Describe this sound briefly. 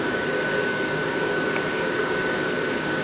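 Electric blower fans inside several inflatable Halloween decorations running steadily, keeping them inflated: an even rush of air with a thin, steady whine above it.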